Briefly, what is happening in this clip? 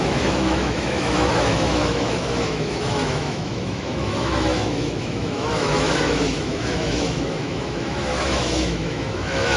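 A pack of dirt-track modified race cars racing around the oval, their V8 engines running hard.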